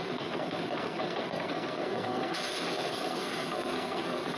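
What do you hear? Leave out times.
Eggs rattling against each other and the bottom of a steel saucepan in a rolling boil: a fast, steady clatter mixed with bubbling water.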